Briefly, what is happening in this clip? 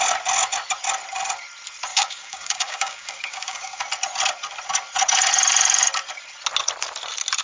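Hacksaw cutting steel rods, coming in bursts of rasping strokes, with a few short high squeals in between.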